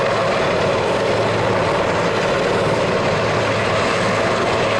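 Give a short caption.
A large helicopter carrying a bucket on a long line, flying low and hovering overhead. Its rotor and turbine noise is loud and steady throughout.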